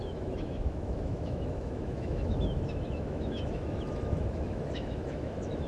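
Birds calling in the bush: many short chirps, quick falling notes and sharp ticks, over a steady low rumble.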